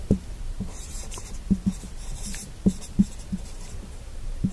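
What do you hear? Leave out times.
Whiteboard marker writing on a whiteboard: faint, short scratchy strokes of the felt tip across the board, with a few soft taps.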